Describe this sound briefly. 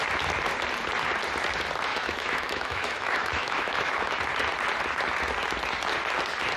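Audience applauding.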